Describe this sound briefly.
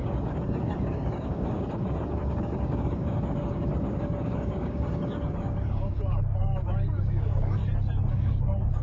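Steady cabin noise of an airliner in flight.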